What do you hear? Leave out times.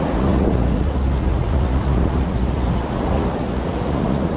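Strong wind blowing through bare trees and buffeting the microphone: a steady rushing noise with a heavy low rumble.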